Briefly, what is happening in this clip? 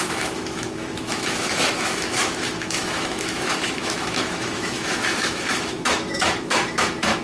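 Soft rustling and small ticks of cooked chicken being pulled apart by hand, over a steady low hum.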